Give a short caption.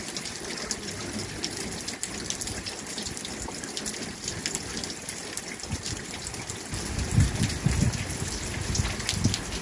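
Steady rain falling, with many individual drops heard as small ticks.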